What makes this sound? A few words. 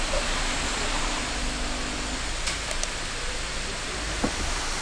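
waterfall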